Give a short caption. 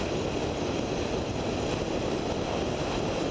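Steady noise of a vehicle on the move, a constant mix of road and wind noise that holds an even level with no breaks.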